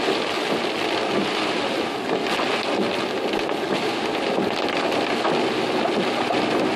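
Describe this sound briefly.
Heavy rain pelting a moving car, heard from inside.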